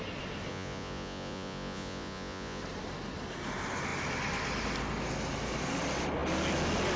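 Noise inside a stopped city bus: the engine idling under a steady rumble of traffic, rough and loud. It gets somewhat louder about three and a half seconds in.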